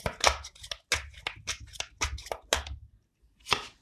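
A tarot deck being hand-shuffled: a quick, irregular run of soft card taps and slaps for about three seconds, then one more tap near the end as a card is laid down on the table.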